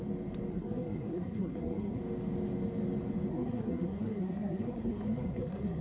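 Jet airliner's engines at low taxi power heard inside the passenger cabin: a steady droning hum over a low rumble, growing slightly louder.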